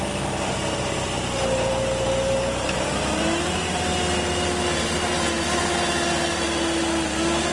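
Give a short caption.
Gehl SL 5640 skid steer loader's diesel engine running at working speed.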